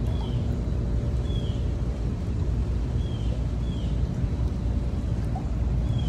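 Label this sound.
bird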